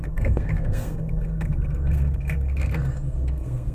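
Screwdriver undoing the small Phillips screws on a 3D printer's printhead back cover: scattered light clicks and scrapes over a steady low hum.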